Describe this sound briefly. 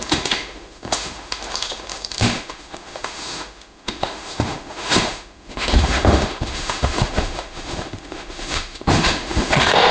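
Cardboard packaging being handled: a box opened, flaps and cardboard sliding and scraping, and a paper leaflet and packing material rustling and crinkling in irregular bursts, with a few short knocks.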